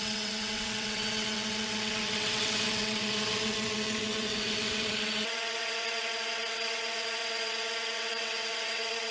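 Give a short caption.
Motors and propellers of a radio-controlled skirtless hovercraft running with a steady whine.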